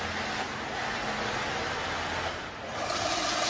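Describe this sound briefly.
Automatic chain link fence weaving machine running.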